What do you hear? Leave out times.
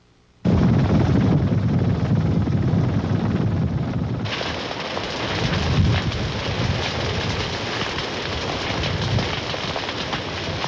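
Sugarcane field burning: dense crackling and popping of the fire.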